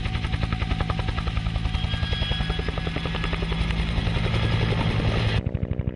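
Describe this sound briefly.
Helicopter turbine and rotors.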